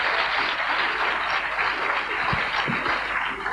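Live audience applauding: dense, steady clapping that holds at an even level throughout.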